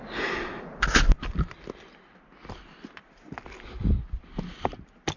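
Footsteps scrambling over loose shale and rock, with stones clacking and shifting underfoot in irregular knocks; the sharpest clack comes a little over half a second in.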